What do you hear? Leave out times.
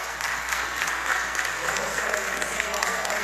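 Congregation clapping.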